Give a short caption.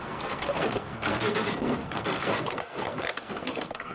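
Plastic trim and metal hinge parts of a truck seat clicking, knocking and rattling as they are handled and pried apart with a screwdriver, in many short irregular clicks.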